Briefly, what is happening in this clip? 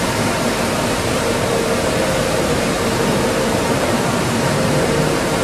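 Steady machinery noise of a running stone flour mill plant, its stone grinding mills and motors making an even rushing din with a faint hum that fades and returns.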